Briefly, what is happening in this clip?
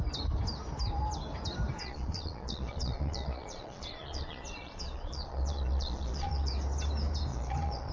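Wild birds chirping and singing, a continuous run of quick high chirps.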